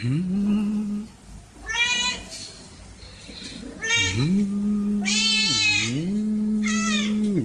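Several stray cats meowing over and over for food: short, high meows overlapping with a lower, drawn-out call that dips in pitch and rises again.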